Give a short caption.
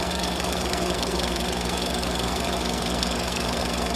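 Film projector running steadily: an unchanging mechanical whirr and clatter.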